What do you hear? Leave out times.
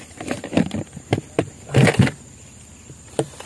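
Irregular plastic knocks and clicks from a plastic bucket and its hinged lid as a tilapia is put in and the lid is shut, with rustling between the knocks.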